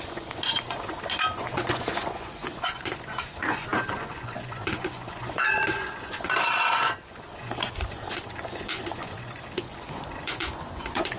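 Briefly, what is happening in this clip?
A ladle clinking and scraping against a large metal cooking pot while stirring boiling soup, with many short clinks and a few louder, longer scrapes spread through.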